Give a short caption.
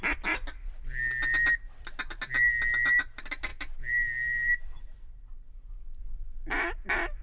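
Mallard duck calls blown by hunters.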